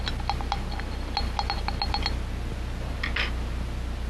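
A stirring rod clinking and tapping against a small glass beaker while dry powders are stirred: about ten sharp, ringing clinks in the first two seconds, then one brief scrape a little after three seconds.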